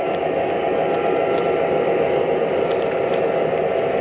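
O-scale 3-rail model freight train running past: steady rolling noise of metal wheels on the track, mixed with the Atlas EMD F7 diesels' on-board sound system.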